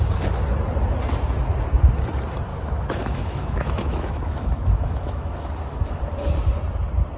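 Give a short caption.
Handling noise of a handheld camera: a low rumble on the microphone with scattered light clicks and knocks, and crunching footsteps on gravel.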